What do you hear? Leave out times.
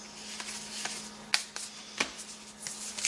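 Trading card pack wrappers being torn open and crinkled, with cards slid and flicked through the hands: irregular crackles and snaps.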